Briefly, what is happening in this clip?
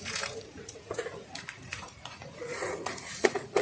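Wood fire crackling in the stove under an iron wok of simmering tea, with irregular sharp pops and clicks.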